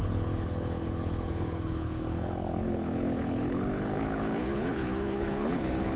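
Rally motorcycle engine pulling away along a sandy track, its revs rising and falling as it accelerates, with quick rev surges about four and a half and five and a half seconds in.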